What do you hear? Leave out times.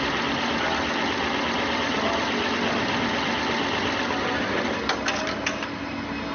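FUWEI FW1502 two-head cap embroidery machine running steadily as it stitches.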